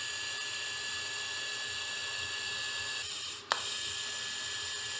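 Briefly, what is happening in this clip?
TIG welding arc at about 199 amps running fillerless beads on a steel axle tube: a steady buzzing hiss with a thin high whine.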